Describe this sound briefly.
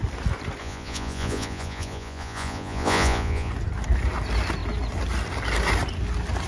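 Hand-harvesting pineapples: stiff pineapple leaves and paper fruit bags rustle, with a few sharp cracks as fruit is snapped off the stalks.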